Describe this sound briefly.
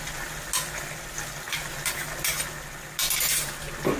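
A metal spoon repeatedly clinking and scraping against a small steel pot as thick ground coconut paste is scooped out into the curry, over a faint sizzle of the simmering curry.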